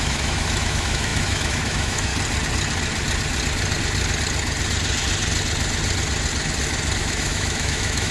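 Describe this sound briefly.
Engines of a line of vintage tractors running together as they drive past and queue along the road, a steady low drone.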